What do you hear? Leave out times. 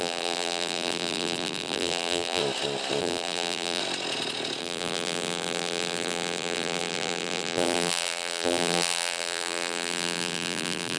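Stihl MS260 two-stroke chainsaw, just fitted with a new cylinder and piston, being started for the first time after the rebuild: a few short bursts as it is tried.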